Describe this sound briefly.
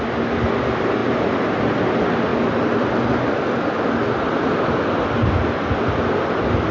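Wind on the camera microphone.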